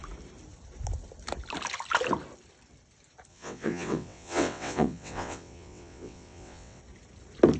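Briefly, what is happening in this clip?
Water sloshing and splashing in a plastic wading pool as a bobcat paws at floating bath toys, in irregular bursts with a few sharp knocks.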